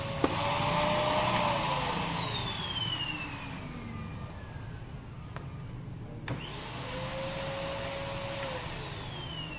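Sanyo canister vacuum cleaner switched on with a click, its motor running with a high whine, then switched off and winding down with a long falling whine. About six and a half seconds in it clicks on again, whines up to speed, and winds down once more near the end. It now powers up because its faulty power switch has been cleaned.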